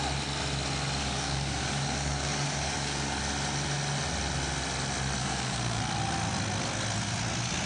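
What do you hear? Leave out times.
Several diesel farm tractor engines running steadily under load, chained together and pulling a loaded trailer through mud.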